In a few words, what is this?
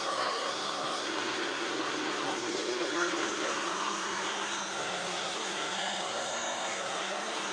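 RC helicopter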